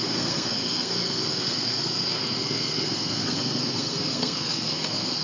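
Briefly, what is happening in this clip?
Steady high-pitched drone of insects in the surrounding forest.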